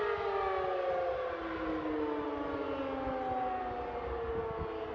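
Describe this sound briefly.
ACA P-50 outdoor warning siren winding down.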